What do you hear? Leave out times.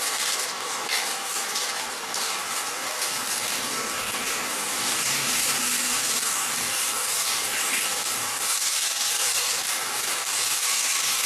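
Vegetables sizzling in a frying pan.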